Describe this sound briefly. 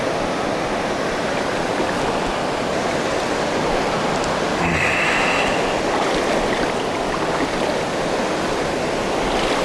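Shallow rocky creek running, a steady rush of water over stones close by.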